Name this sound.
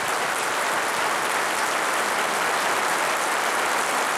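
audience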